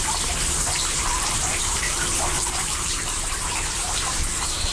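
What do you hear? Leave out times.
Steady trickle and splash of running water from a fountain, with scattered small drips and clicks.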